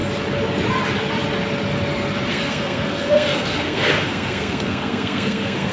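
Steady hum and room noise of a large indoor play hall, with one held tone sounding through it.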